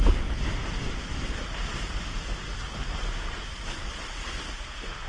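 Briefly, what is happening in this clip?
Wind blasting the microphone over the rush and splash of water under a Bic Bamba raceboard sailing through chop.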